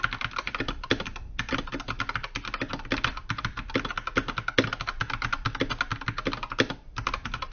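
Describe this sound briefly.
Typing on a Tecware Phantom tenkeyless mechanical keyboard fitted with Gateron Yellow linear switches and thick Dolch keycaps.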